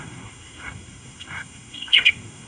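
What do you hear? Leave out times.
Lesser yellowlegs giving loud contact calls close by.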